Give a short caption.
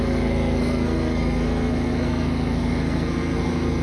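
A motor-driven machine starts up and runs steadily with a constant hum and a faint high whine.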